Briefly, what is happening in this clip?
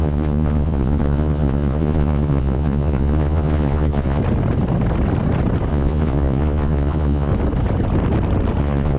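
Motorcycle under way: steady wind noise on the microphone over the engine running.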